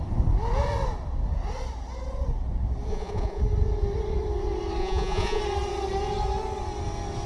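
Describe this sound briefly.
OFM Hyper 330 racing quadcopter's motors and propellers whining, swooping up and down in pitch as it accelerates and brakes.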